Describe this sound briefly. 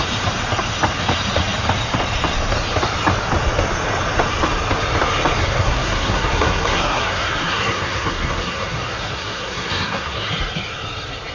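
Narrow-gauge steam train, locomotive 762 'Lyn' hauling four coaches, passing on 2-foot-gauge track.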